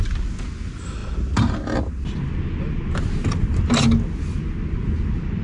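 Several sharp knocks and clatters of fishing gear against a metal jon boat, the loudest about three and a half seconds in, over a steady low rumble.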